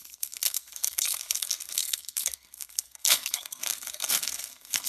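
Foil trading-card pack wrapper crinkling and being torn open by hand, with sharp crackles throughout. The loudest tearing bursts come about three seconds in and near the end.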